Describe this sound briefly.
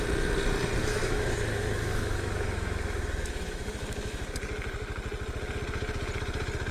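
Yamaha Serow 250's air-cooled single-cylinder engine running at low speed.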